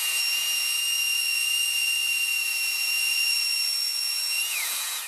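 Plunge router cutting a groove in a melamine-faced chipboard cabinet top: the motor starts with a rising whine, runs steadily at a high pitch for about five seconds, then spins down with a falling whine near the end.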